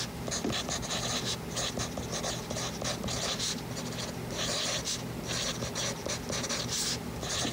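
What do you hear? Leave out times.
A yellow Dixon Ticonderoga pencil writing on a paper worksheet: faint, quick scratchy strokes in short runs with small pauses between words. A low steady hum runs underneath.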